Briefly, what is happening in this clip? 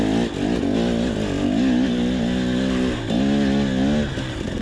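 Enduro dirt bike engine revving up and down in quick repeated bursts, throttle blipped over and over while the bike is ridden through rocky trail.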